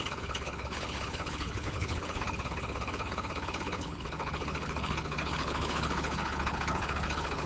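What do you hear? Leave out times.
Farmtrac 60 PowerMaxx tractor's diesel engine running steadily as the tractor drives over a ridged field.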